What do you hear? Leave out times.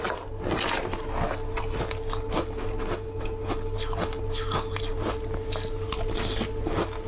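Shaved ice being bitten and chewed close to a clip-on microphone: a dense, irregular crunching and crackling that goes on with every mouthful, with a few busier patches of crunching. A metal spoon scrapes the plastic tub now and then as she scoops more ice.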